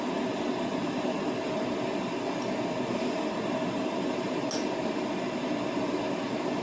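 Steady sizzle of an alcapurria deep-frying in a skillet of oil, under a steady room hum. A metal spoon clinks once against a ceramic bowl about four and a half seconds in, as meat filling is scooped.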